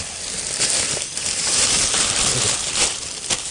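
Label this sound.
rustling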